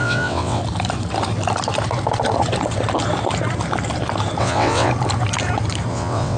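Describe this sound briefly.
Boxer mother licking and mouthing a newborn puppy out of its amniotic sac: wet slurping, smacking and clicking.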